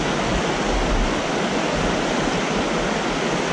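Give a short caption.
Fast mountain trout stream rushing over a rocky riffle: a steady rush of flowing water.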